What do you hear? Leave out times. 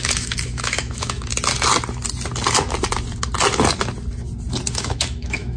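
A baseball card pack's crimped wrapper being torn open and crinkled by hand.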